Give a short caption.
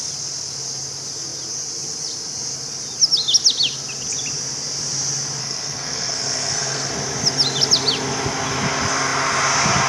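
Insects buzzing steadily with short bird chirps now and then.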